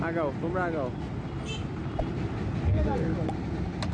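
Roadside street ambience with a steady traffic hum and a man's voice speaking briefly at the start. A sharp click a little after two seconds in is followed by a dull thump about three seconds in, the loudest sound.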